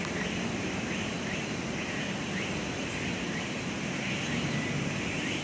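Outdoor ambience: a steady background noise with a few faint chirps, and two sharp clicks right at the start.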